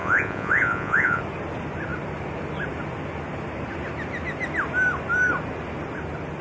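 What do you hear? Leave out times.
Songbird singing: short, clear whistled notes that swoop up and down, given in small groups with pauses between them, over a steady hiss.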